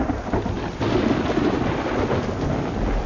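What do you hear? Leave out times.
Thunderstorm: rolling thunder over steady rain, setting in suddenly and going on loud.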